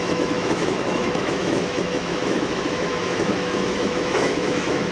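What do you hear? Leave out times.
Kintetsu electric train running at speed, heard from inside the front car: a steady rumble of wheels on rail with a few clicks as the wheels cross rail joints.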